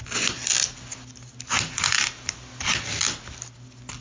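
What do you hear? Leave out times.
Knife blade cutting through packed sand on a mirror: a long run of short, crisp crunches, one cut after another.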